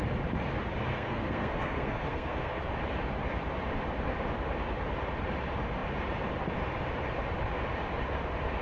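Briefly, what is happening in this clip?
Passenger train coach running along the track, heard from its open doorway: a steady rumble of wheels on rails with rushing air.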